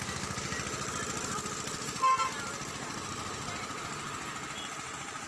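A motor vehicle's engine runs with a fast, even pulse and slowly fades, with a short high beep about two seconds in.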